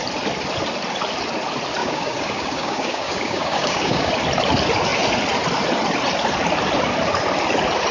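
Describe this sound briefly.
River water rushing over rocks in shallow rapids.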